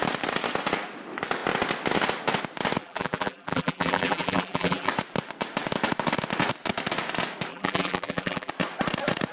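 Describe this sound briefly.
A long string of thousands of firecrackers burning on the ground: a dense, rapid, unbroken crackle of small bangs.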